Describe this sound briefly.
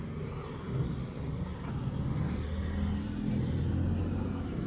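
A car engine running close by at low speed, a steady low rumble throughout.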